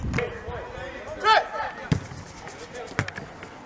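A brief shout about one and a half seconds in, followed by two sharp knocks about a second apart.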